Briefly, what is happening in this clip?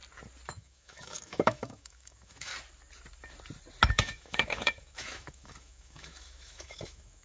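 Rocks knocking and clinking against one another in a scatter of sharp, irregular impacts.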